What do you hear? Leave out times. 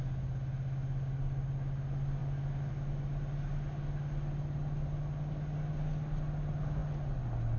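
Car engine and road noise while driving.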